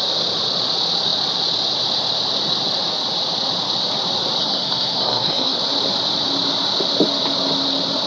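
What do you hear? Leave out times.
Steady, high-pitched chorus of insects.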